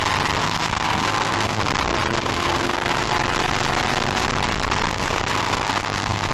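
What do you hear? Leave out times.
1984 XD Group C Ford Falcon's V8 racing engine, heard from a front-bumper camera: very loud throughout.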